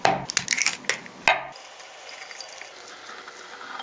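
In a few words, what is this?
blender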